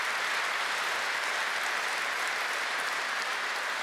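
A large audience applauding, a dense, steady clapping that holds at an even level throughout.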